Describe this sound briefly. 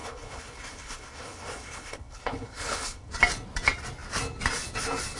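Stiff bench brush scrubbed back and forth over the cast-iron body of an old Stanley hand plane, brushing off grime.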